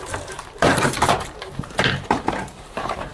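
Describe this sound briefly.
Cardboard toy box and its packaging being handled and opened: scattered knocks and thumps, about four sharper ones, with rustling and small clicks between.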